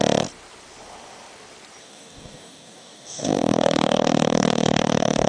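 Boston Terrier snoring very loud in its sleep: a long fluttering snore ends about half a second in, and another runs from about three seconds in until shortly before the end, with quiet breathing between.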